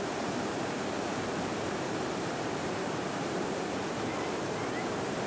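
Whitewater river rapids rushing steadily, a loud, even sound of water.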